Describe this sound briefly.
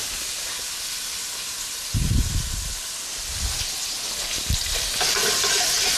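Sliced tomatoes sizzling in hot olive oil and garlic in a stainless steel sauté pan.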